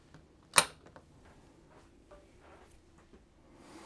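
An HDMI plug being pushed into a metal USB-C hub: a click, then a much louder sharp click just under a second later, followed by a few faint ticks.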